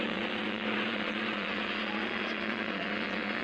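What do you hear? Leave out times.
Modified open-class pulling tractor engine running flat out as it drags the weight sled down the track.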